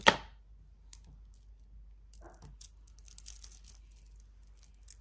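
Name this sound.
packaging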